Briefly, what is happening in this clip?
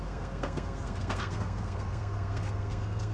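Heavy diesel engine idling steadily, with scattered light clicks and knocks from a hand pallet jack being worked under a pallet of batteries.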